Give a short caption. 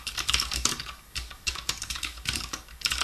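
Typing on a computer keyboard.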